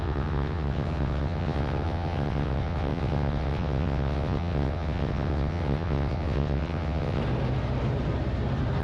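Tractor diesel engine running steadily under load, together with the working noise of a Sipma Z224 small square baler picking up and pressing hay.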